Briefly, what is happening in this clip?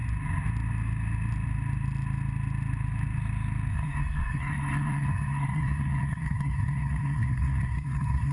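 Motorcycle engine running steadily on the move.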